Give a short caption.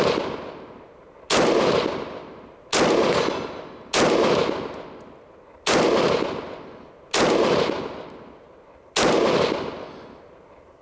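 Ikon Weapons G223 pistol, a Micro Galil-pattern 5.56×45mm gun, fired shot by shot.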